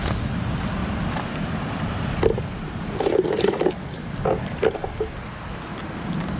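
Wet, weighted cast net being handled and thrown for bait fish: a few short knocks and splatters, clustered about halfway through, over a steady rushing background.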